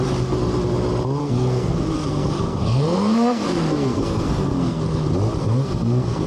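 Two-stroke snowmobile engine running under way, the throttle worked up and down: one big rev rising and falling about two and a half to three and a half seconds in, then several shorter blips.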